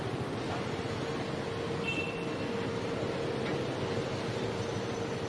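Busy street traffic on a wet road: a steady wash of passing cars and motorcycles, with a steady engine hum underneath.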